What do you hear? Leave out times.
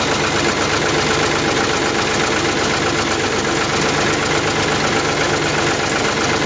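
Steady, unbroken engine-like drone with a low hum that holds one pitch and does not rev.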